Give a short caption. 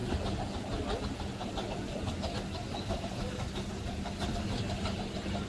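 Steady low mechanical hum over an even rumble, like an engine idling.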